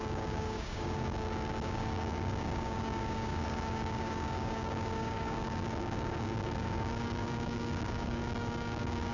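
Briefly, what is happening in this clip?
Electric motor and propeller of an FPV model airplane running steadily in flight, a constant whine over rushing air noise.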